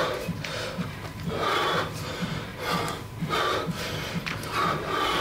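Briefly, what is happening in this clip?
A man breathing hard and rhythmically through a set of kettlebell swings.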